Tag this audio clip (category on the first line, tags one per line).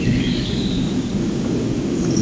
Soundscapes > Nature
modified-soundscape
sound-installation
weather-data
raspberry-pi
phenological-recording
natural-soundscape
soundscape
nature
alice-holt-forest
artistic-intervention
Dendrophone
data-to-sound
field-recording